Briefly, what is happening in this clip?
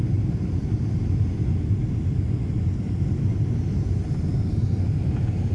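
Jet airliner cabin noise: a steady low rumble of engines and airflow heard from inside the cabin at a window seat, with the flaps lowered for approach.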